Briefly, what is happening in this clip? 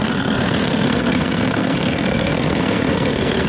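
Several vintage PM Canadien two-stroke chainsaws running at idle together.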